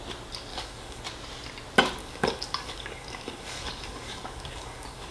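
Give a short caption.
Metal fork and spoon clinking and scraping against a dinner plate while eating.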